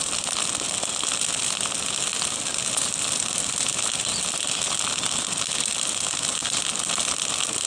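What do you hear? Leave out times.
Small bonfire of dry brush and twigs burning, with frequent sharp crackles and pops over a steady hiss.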